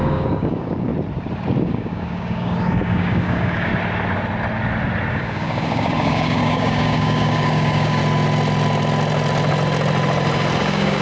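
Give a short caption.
Kamov Ka-26 coaxial helicopter running: its two Vedeneyev M14V-26 nine-cylinder radial engines and its rotors make a steady, deep, many-layered drone. The sound shifts sharply a few times, first as the helicopter flies low past.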